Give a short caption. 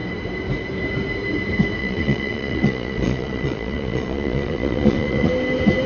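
Class 377 Electrostar electric multiple unit pulling away, its traction motor whine rising slowly in pitch as it gathers speed, with steady high-pitched tones over the rumble and irregular clicks of wheels over rail joints and pointwork.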